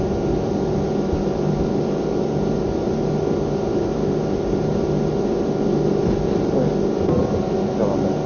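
A steady droning hum made of several held tones, unchanging throughout, with a few faint wavering tones near the end.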